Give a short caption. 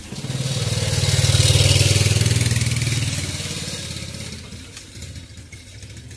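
A motor vehicle passing by.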